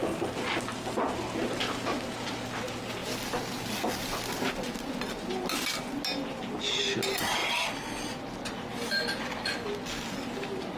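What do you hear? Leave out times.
Food sizzling on a steel teppan griddle while metal spatulas scrape and clink against it.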